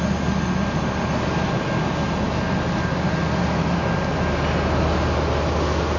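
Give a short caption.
Passenger cars of a steam excursion train rolling past on the track, giving a steady rumble with a thin, steady high whine over it.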